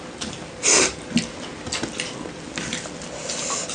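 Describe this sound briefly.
Close-up eating sounds: chewing, wet mouth clicks and smacks and occasional crunches as rice is eaten by hand, with fingers scraping the rice across a steel plate.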